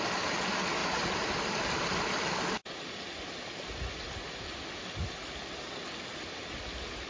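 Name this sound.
stream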